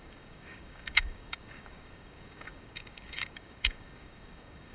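A handful of short, sharp clicks and knocks spread over a few seconds, the loudest about a second in.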